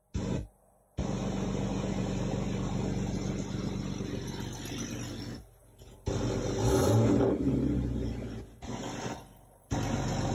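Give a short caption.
The Jeep TJ's 4.0-litre straight-six running, heard inside the cab, on its newly fitted PCM. It comes in several short pieces that cut off abruptly.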